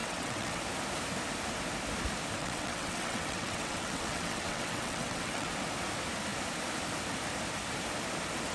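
Shallow stream rapids, the water rushing and splashing over rocks in a steady, even rush.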